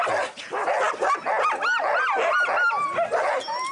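A team of Alaskan husky sled dogs barking, yipping and whining all at once, many calls overlapping and rising and falling in pitch without a break.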